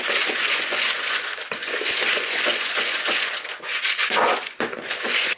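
Wooden spoon stirring moistened dry cat kibble in a mixing bowl: a continuous crunching, rustling scrape of pellets against each other and the bowl, briefly louder a little after three and a half seconds in, then stopping just before the end.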